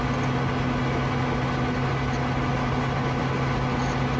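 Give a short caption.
PC cooling fans and power supply running: a steady hum with a few constant tones over a light hiss, unchanging while the machine sits under a memory stress test.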